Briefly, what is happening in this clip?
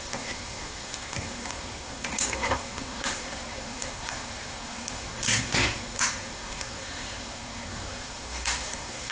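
Scattered faint clicks and taps of a knife against an egg roasting on a gas stove burner, about eight sharp ticks spread out.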